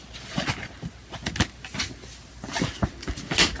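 A large hardcover omnibus being handled close to the microphone: faint scattered rustles and taps, with one sharp click shortly before the end.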